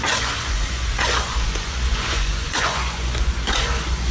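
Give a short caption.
Duck meat stir-frying in a steel wok: a steady sizzle.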